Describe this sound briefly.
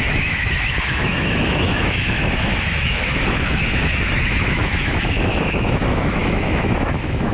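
Onboard sound of a go-kart at speed on an indoor track: wind buffeting the kart-mounted microphone over steady drivetrain and tyre noise.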